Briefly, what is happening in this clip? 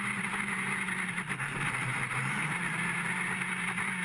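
Radio-controlled car's motor heard up close from onboard, whining steadily, its pitch rising and falling again and again with the throttle as it drives through shallow water and over grass.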